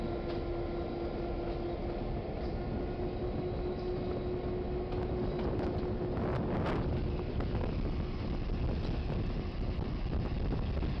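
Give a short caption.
Diesel locomotive running along the track, heard from its outside walkway: a steady engine drone with a constant hum, the rumble of the wheels on the rails, and wind on the microphone.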